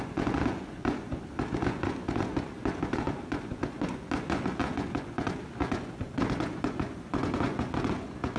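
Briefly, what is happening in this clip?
Fireworks display: aerial shells launching and bursting in a dense, rapid string of bangs and crackles.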